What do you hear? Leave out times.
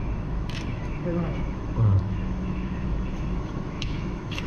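Steady restaurant room noise with a low hum, broken by a few sharp clicks spread out over the span: cockle shells being pried open by hand at the table.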